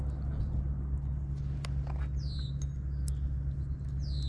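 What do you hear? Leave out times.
A steady low engine drone.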